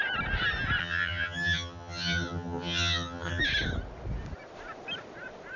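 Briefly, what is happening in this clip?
A flock of birds calling, many short repeated calls overlapping in two long bouts, over a loud rushing sound of surf.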